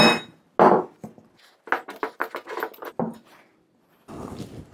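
Metal clinking and scraping against a glass mixing bowl as stiff pizza dough is stirred with a fork. A ringing clink comes at the start and another just after, then soft clicks and scrapes, then a second ringing clink near the end.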